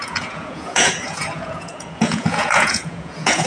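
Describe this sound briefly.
A metal spoon scraping and knocking against a plate as soaked flattened rice is mixed with sugar.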